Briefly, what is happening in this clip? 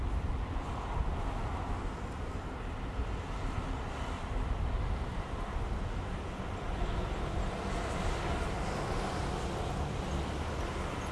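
Steady road traffic noise of cars and other vehicles passing.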